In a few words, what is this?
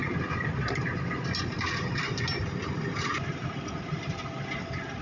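wrench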